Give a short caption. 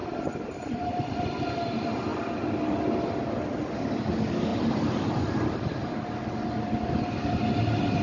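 ICE high-speed electric trains moving along a station platform.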